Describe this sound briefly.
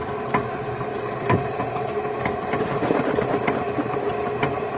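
KitchenAid stand mixer running steadily with its flat beater, stirring lye solution in a stainless steel bowl as goat milk is mixed in.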